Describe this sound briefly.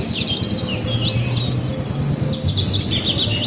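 Songbirds chirping and warbling continuously, many quick calls overlapping.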